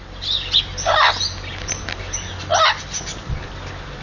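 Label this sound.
parrot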